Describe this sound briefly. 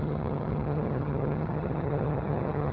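Steady road-traffic noise along a busy street.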